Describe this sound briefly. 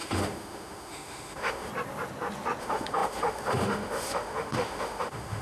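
A basketball bouncing on a concrete driveway, sharp knocks at uneven intervals, with hard breathing between them.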